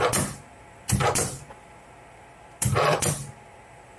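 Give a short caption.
Homemade 8-position CNC lathe turret tool changer indexing about fifteen times, each change a short burst of air hiss and mechanical clunking as the pneumatic piston unlocks the Hirth coupling, the turret turns and the coupling locks again.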